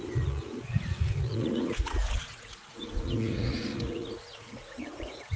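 Small birds chirping repeatedly over a low droning hum that cuts out and comes back several times.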